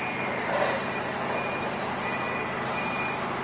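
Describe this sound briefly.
Steady outdoor background noise of vehicle traffic and the rail yard, with no distinct train passing. Faint short high beeps repeat through most of it.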